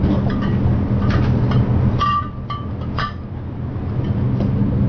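Glass beer bottles clinking against each other in a carry bag: a few sharp clinks, one of them with a short ringing tone, over a steady low hum.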